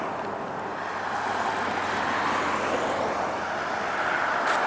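Road traffic passing on a busy road: a steady rush of tyre and engine noise that swells and eases a little.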